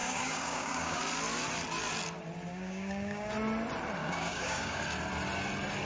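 Race car engine accelerating hard on a drag strip, its pitch rising in a slow climb, with a short drop in pitch about three and a half seconds in.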